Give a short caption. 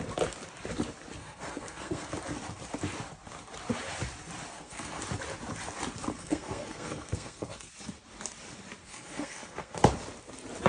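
A diamond-painting canvas with its plastic cover being rolled backwards by hand to flatten its curl: irregular crinkling and rustling with scattered taps, and a couple of sharper knocks.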